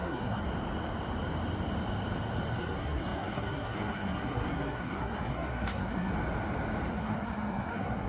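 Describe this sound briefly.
Rinkai Line 70-000 series electric train pulling out and running away along the track: a steady rumble with a thin whine that rises slightly in pitch as it gathers speed.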